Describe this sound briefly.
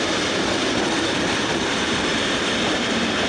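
Loud passenger train of coaches hauled by an electric locomotive rolling past, wheels clicking over rail joints and points over a steady rumble.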